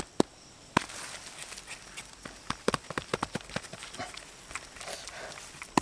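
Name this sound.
ladle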